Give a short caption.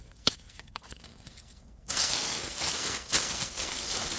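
Plastic garbage bags crinkling and rustling as they are pulled and shifted in a dumpster, with scattered light knocks and clicks.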